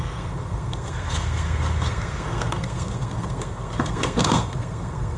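Hands handling a RodeLink wireless receiver in its cardboard box insert: light scrapes and taps, then a quick cluster of clicks and rustle about four seconds in as the plastic unit is pulled out of its slot, over a low steady hum.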